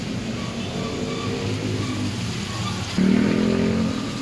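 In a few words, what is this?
vehicle engine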